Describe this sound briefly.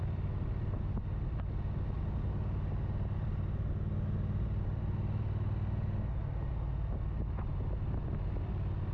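Triumph Street Twin motorcycle engine, a parallel twin, running steadily through its exhaust, with its note shifting slightly a few times.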